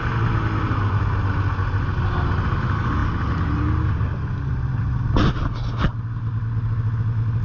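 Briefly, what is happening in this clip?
Snowmobile engine running steadily while riding.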